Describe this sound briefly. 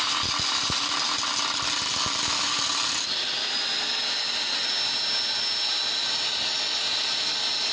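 Corded electric angle grinder cutting steel bars.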